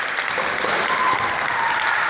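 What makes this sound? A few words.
applause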